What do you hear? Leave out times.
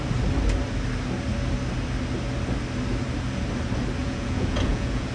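Narrow-gauge electric train running, heard from inside the driver's cab: a steady motor hum over wheel-on-rail rumble, with a few brief high squeaks.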